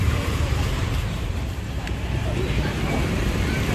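Steady low rumble of vehicle and street noise, with no sharp events.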